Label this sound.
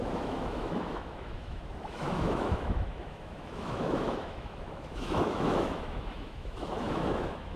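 waves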